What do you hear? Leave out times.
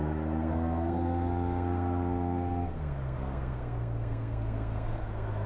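Yamaha TMAX maxi-scooter engine running under way, heard from the rider's seat.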